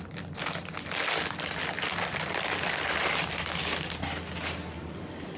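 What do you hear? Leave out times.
Plastic or paper packaging crinkling and rustling in the hands as a new wallet is unwrapped.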